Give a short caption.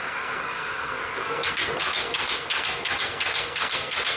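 A 25 kg ABNO mechanical power hammer's ram striking the bottom die with no work between, worked from the foot treadle.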